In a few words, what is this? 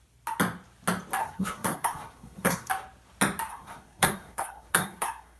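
tapping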